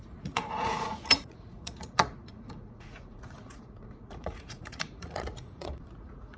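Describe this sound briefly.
Scattered light clicks and taps with a few short rustles, small hard objects being handled.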